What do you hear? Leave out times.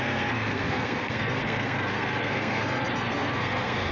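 Bajaj Dominar 400 motorcycle being ridden: steady engine hum under a constant rush of wind and road noise.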